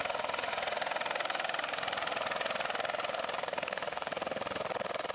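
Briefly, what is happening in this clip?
Turbine helicopter coming in to land, its main rotor and engine loud and steady, with a thin high whine over them.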